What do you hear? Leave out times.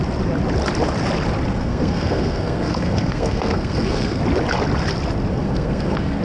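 Wind on the microphone over the steady rush of a fast river.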